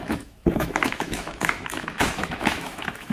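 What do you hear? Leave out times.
Plastic packaging crinkling and rustling as a tablet case is slid out of its clear plastic sleeve over a cardboard box, with irregular light clicks and knocks from handling.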